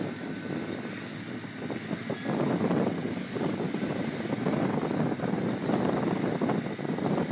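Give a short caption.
Several Case IH Quadtrac four-tracked tractors' diesel engines running hard under heavy load, pulling through deep mud.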